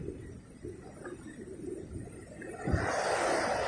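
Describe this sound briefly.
Ocean surf breaking and washing up the shore, with wind buffeting the microphone.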